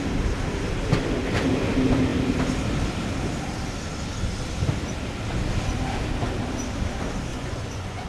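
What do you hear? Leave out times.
A steam train passing close by on the next track.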